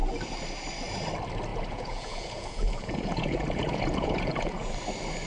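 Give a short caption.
Scuba diver breathing through a regulator underwater: a short hiss on each inhale.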